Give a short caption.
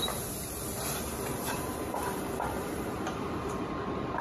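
Wooden spatula stirring and scraping scrambled eggs around a nonstick saucepan, with scattered light knocks against the pan.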